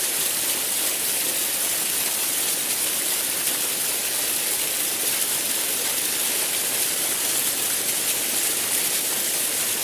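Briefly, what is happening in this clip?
Running water of a river or waterfall rushing steadily, an even wash of noise that does not change.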